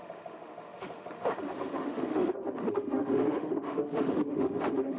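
Forklift engine running steadily, then about a second and a half in a tall stack of logs gives way: a sudden crash followed by logs tumbling and knocking against each other and the forklift in a long irregular clatter.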